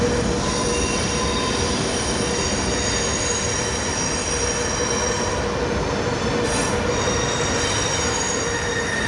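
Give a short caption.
Renfe Avlo high-speed train rolling slowly into an underground station, its wheels squealing on the rails over a steady rumble.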